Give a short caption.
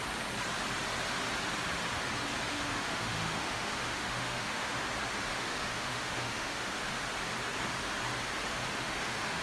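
Heavy tropical rain pouring down in a dense, steady hiss.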